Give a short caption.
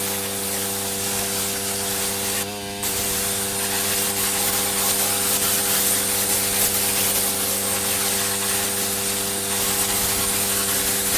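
A pressure washer running steadily, its engine and pump humming under a constant hiss of high-pressure water spray.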